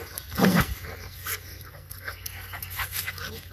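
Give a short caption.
Old English Sheepdog and puppy playing: scattered short dog sounds.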